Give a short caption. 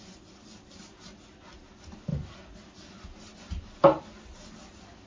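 Brush rubbing paint onto a wooden kitchen cabinet. Several light knocks come through.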